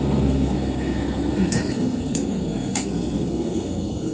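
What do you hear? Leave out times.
Forks and chopsticks clicking and scraping against ceramic bowls and plates in scattered taps, along with the wet sounds of noodles being slurped and chewed.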